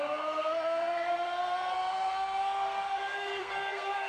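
A man's voice amplified through a concert PA, holding one long sung note that slowly rises in pitch.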